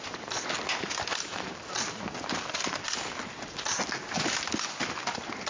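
Airsoft guns firing, a run of sharp, irregular cracks, several a second.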